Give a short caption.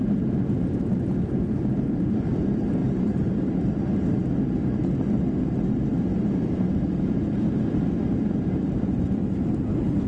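Cabin noise of a Boeing 737-800 landing, heard from a seat over the wing: a loud, steady rumble of its CFM56 engines and rushing air.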